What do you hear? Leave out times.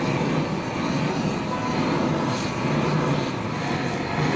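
Handheld cooking torch flame roaring steadily as it melts cheese on grilled lobster, with a few faint crackles.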